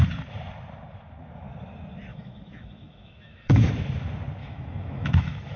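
Aerial firework shells bursting: three sharp bangs, the loudest about three and a half seconds in, each followed by a rolling echo that dies away.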